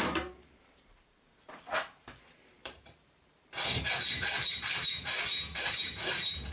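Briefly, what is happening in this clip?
Hacksaw cutting metal held in a bench vice.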